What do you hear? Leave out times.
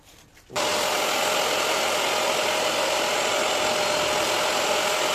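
A drill spinning a brush pad over a fabric car seat, its motor note and scrubbing uneven as it is worked across the cloth.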